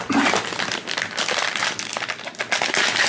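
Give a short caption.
Crinkly blind-bag wrapper rustling and crackling in the hands as it is pulled from the box and opened to get at the domed figure inside.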